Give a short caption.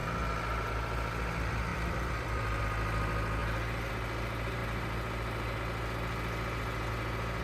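Caterpillar D3B LGP crawler dozer's diesel engine running as the machine travels and turns.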